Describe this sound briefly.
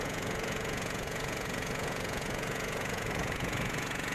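Small boat engine running steadily at an even pitch.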